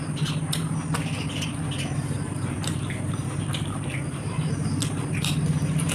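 Mouth sounds of eating by hand: chewing and wet lip smacks, heard as scattered short clicks, one sharper near the end. A steady low hum runs underneath.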